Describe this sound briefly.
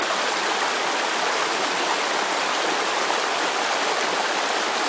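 Shallow rocky stream rushing over and between boulders: a steady, even rush of water with no break or change.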